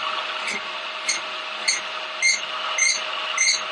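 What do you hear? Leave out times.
Milling machine spindle running with a steady hum while a hand-fed boring bar cuts around the outside of an Ironhead cylinder head's exhaust spigot.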